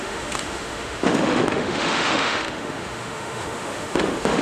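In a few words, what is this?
fireworks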